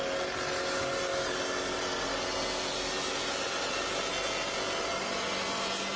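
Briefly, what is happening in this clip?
Combination woodworking machine with its motor running with a steady hum.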